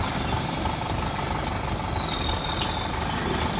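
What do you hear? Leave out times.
Preet combine harvester's diesel engine running, a steady low rumble.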